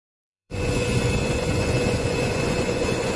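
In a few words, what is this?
helicopter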